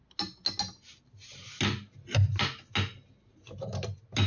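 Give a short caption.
Hand tools working on the steel spindle parts of an old bench drill press: a long series of sharp metallic knocks and clinks with short pauses between them, a few ringing briefly.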